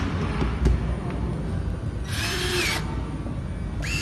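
Cordless drill driving a screw into the whiteboard's metal frame: one short burst of under a second with a motor whine that dips in pitch as it stops, then a second burst starting near the end. A sharp click comes just after the start.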